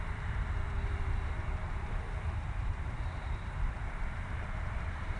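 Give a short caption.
Wind rumbling and buffeting on the microphone, over the faint, wavering whine of a distant foamboard RC plane's brushless electric motor and propeller.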